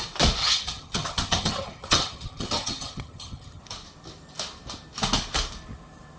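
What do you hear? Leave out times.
A big dog's claws clicking and skittering on a hard plank floor in irregular flurries, with knocks of its paws as it chases a laser dot.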